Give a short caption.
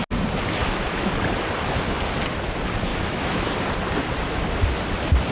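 Rushing whitewater of a river rapid around an inflatable kayak, with wind on the microphone.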